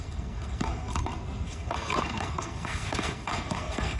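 Paddleball rally: sharp cracks of the ball off paddles and the concrete wall, at uneven intervals, mixed with the players' quick footsteps on the court. The loudest pair of hits comes about two seconds in.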